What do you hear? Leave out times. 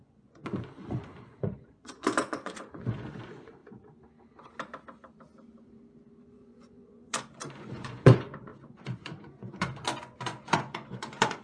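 Wooden drawers of a handmade dovetailed toolchest sliding open and shut, with knocks, clicks and the clatter of the hand tools stored inside. The sounds come in two busy spells.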